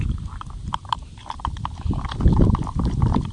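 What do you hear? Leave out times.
A metal rod stirring a thick wet red fishing-bait paste in a cut-off plastic jug: irregular squelching with many sharp clicks as the rod knocks the plastic, over a low rumble.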